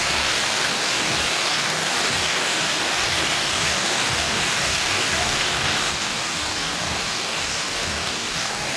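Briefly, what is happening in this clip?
Water cascading over a rock waterfall.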